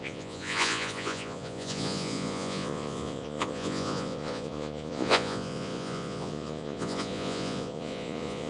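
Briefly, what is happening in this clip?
A small boat's engine running steadily at low speed, with water trickling and splashing and a few sharp knocks as a wet gill net is hauled aboard.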